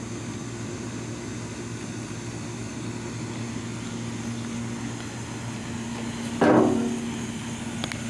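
Yamaha YFZ450R SE's single-cylinder four-stroke engine idling steadily through a full Rossier aftermarket exhaust, with one sharp throttle blip about two-thirds of the way through, the revs dropping quickly back to idle.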